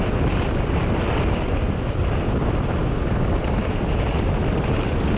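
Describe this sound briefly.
Wind buffeting the microphone of a moving motorcycle, over a steady rush of engine and road noise.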